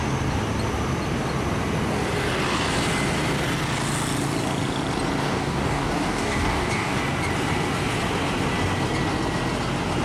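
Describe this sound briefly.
Heavy diesel trucks running and pulling past at low speed: a steady engine drone over traffic noise.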